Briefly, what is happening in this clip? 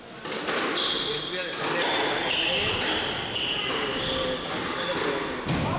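Squash rally: the ball struck by rackets and smacking off the court walls in sharp repeated hits, with sneakers squeaking on the hardwood court floor.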